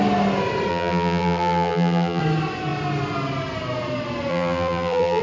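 Hitachi GTO-thyristor VVVF inverter and traction motors of a Seibu 6000 series train whining as the train slows, several tones gliding steadily down in pitch together over the running noise, heard inside the passenger car.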